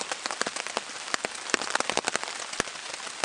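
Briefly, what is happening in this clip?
Rain falling on a tarp shelter.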